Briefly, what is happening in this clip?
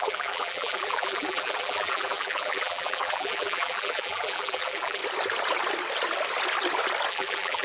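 Running water, like a babbling stream.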